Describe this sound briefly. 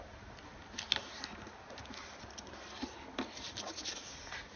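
A sheet of paper being folded by hand into a paper airplane: fingers rubbing and pressing along the creases with small taps and crinkles.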